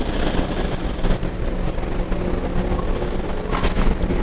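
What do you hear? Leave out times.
Dry spice rub shaken from a small pot, pattering faintly onto chicken wing pieces in a stainless steel bowl, with a couple of light taps.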